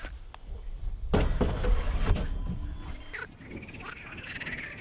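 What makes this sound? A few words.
frog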